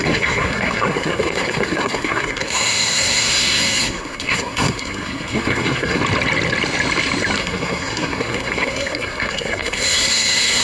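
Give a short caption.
Scuba diver breathing through a regulator, heard underwater.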